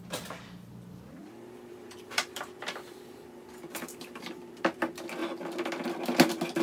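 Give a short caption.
Monitor cables being unplugged and plastic handled.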